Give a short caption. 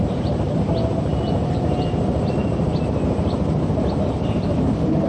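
Outdoor ambience at a pond: a steady low rumble of background noise.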